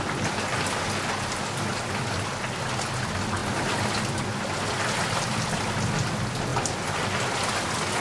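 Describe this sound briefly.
Steady rain falling and pattering on surfaces, an even hiss of drops.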